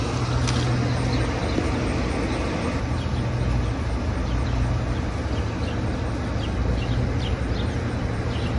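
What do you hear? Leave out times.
Outdoor ambience: a steady low hum like distant traffic.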